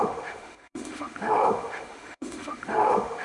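An unexplained bark-like animal call in the woods, the same short call heard three times in a row about 1.3 seconds apart with abrupt cuts between them. It is offered as a possible Bigfoot vocalization, though the narrator leaves open that it may be something else.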